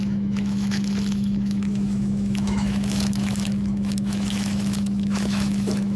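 Plastic-packaged craft kits on a hanging display hook crinkling and rustling faintly as they are flipped through, over a steady low hum.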